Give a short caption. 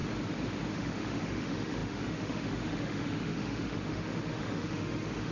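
Avro Shackleton Mk3's Rolls-Royce Griffon V12 piston engines running steadily together on a ground run, their contra-rotating propellers turning: a loud, even, low drone.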